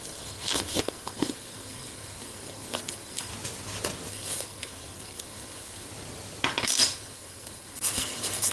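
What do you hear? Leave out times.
Small handwork on a leather wallet: scattered scrapes, rustles and light clicks of a pointed metal tool and fingers working at the prongs of a metal magnetic snap clasp.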